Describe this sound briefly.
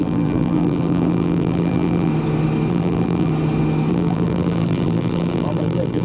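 Circular sawmill running with a steady low drone, its large circular blade sawing a white pine log. The sound turns harsher and brighter in several stretches while the blade is in the wood.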